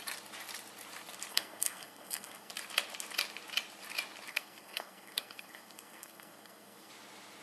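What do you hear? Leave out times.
Siamese cat chewing and crunching its way through a meadow vole.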